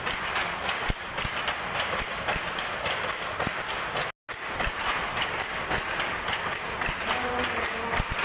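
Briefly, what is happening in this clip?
Power loom weaving silk saree cloth, running with a fast, steady mechanical clatter of rapid repeated knocks.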